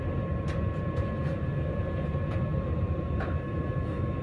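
Steady workshop hum with two faint steady tones, with a few faint scattered clicks.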